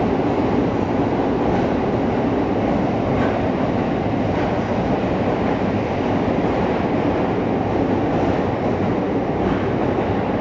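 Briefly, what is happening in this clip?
JR East E217 series electric multiple unit accelerating away from an underground station platform, its cars running past with a steady, loud rumble.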